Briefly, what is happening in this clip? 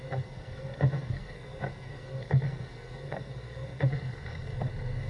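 Car cabin sound on a snowy road.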